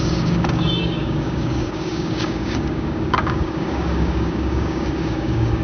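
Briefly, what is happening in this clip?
Steady background hum with a low rumble beneath it, like a running machine or motor.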